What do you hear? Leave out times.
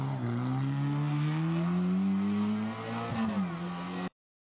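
A Peugeot 106 rally car's engine accelerating hard out of a hairpin.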